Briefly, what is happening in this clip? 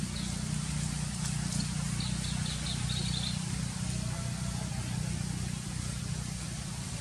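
Outdoor ambience with a steady low rumble.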